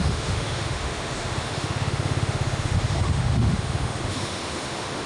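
Outdoor ambience: wind buffeting the microphone in low gusts over a steady hiss, with faint high chirping. About one and a half seconds in, a small motorcycle engine putters by with a fast regular beat for a second or so.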